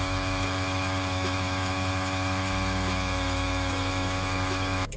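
Rhein EM145 wireless rotary tattoo pen running with a steady motor hum at its lowest recommended 6 volts while its 3-round liner needle lines into silicone practice skin. The hum cuts off suddenly near the end.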